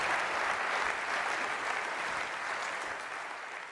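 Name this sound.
applause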